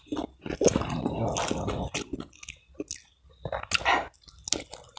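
Close-up mouth sounds of a person eating crisp fried food: wet chewing and crunching in a run of short clicks, thickest about a second in.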